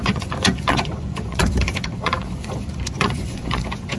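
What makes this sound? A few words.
hand tools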